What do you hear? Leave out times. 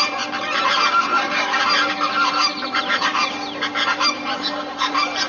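A flock of flamingos calling: many goose-like honks overlapping continuously.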